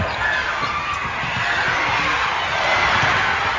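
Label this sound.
basketball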